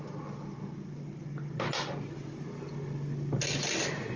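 Small glass crystal beads and metal jewelry pieces clicking against each other and the tabletop as they are handled and set down: two sharp clicks about two seconds in, then a quick run of small clicks near the end, over a faint steady hum.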